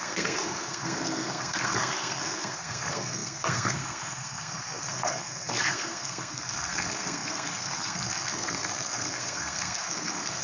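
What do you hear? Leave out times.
Chicken frying in oil in a pan: a steady sizzle, with a few clicks of a spoon against the pan as it is stirred.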